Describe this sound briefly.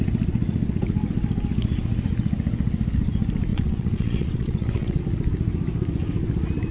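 A steady low rumble, like a small engine running, with a few faint clicks over it.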